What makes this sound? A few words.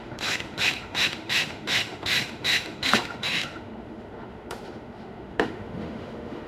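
ratchet wrench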